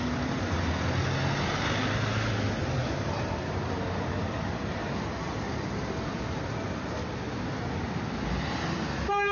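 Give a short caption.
City street ambience of passing car traffic and passers-by's voices.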